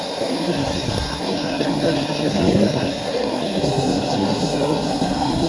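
Propane camp stove burner running on high under a saucepan, a steady low rushing roar of the gas flame, with the pot heating toward a boil.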